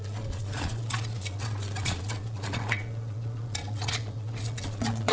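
Metal slotted spatula clicking and scraping against a baking sheet and oven rack as pieces of oven-dried tilapia are turned, a run of irregular light clicks over a steady low hum, with a louder scrape near the end.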